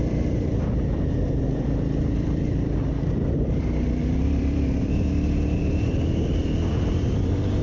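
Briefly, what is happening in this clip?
KTM 950 Super Enduro R's 942 cc V-twin running hard on a gravel track. Its note rises again and again as the bike accelerates, with short dips between the climbs.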